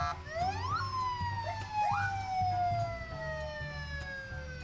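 Police car siren: a few quick rising whoops, then a long wail that falls slowly in pitch.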